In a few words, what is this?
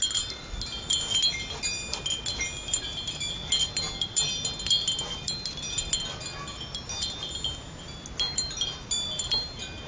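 wind chime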